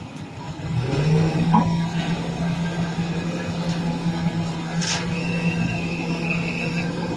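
Grapple loader truck's engine speeds up about half a second in and then runs at a steady higher speed as the hydraulic knuckle boom swings the empty grapple. A high-pitched whine comes and goes twice in the second half.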